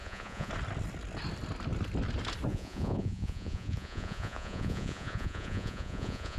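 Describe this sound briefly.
A mountain bike descending a rough downhill trail: the tyres rumble over dirt and rocks and the bike rattles, all under steady wind noise on the microphone.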